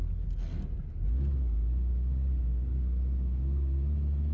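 Off-road vehicle's engine running steadily under way, with a short dip about half a second in, then a louder engine note at a slightly higher pitch.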